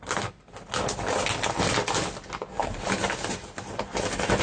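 Sheets of paper rustling and crackling as they are handled and moved, with many small irregular clicks.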